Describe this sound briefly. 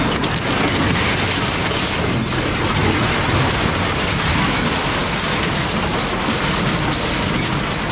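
Scrap metal rattling and clanking without a break, with many sharp knocks mixed in.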